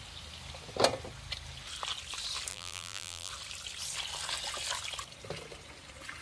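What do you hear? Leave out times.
Water pouring and trickling steadily, with a few sharp knocks of a container.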